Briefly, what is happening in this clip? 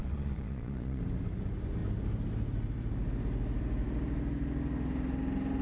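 Car engine and road noise heard inside the cabin while driving.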